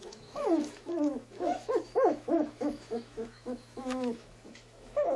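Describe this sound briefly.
Young Doberman puppies crying.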